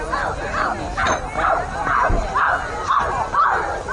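A small dog yapping in a quick series of short, high barks, about two a second, the loudest ones in the second half.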